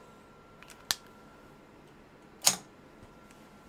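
Two brief, sharp clicks about a second and a half apart, over a faint steady high tone.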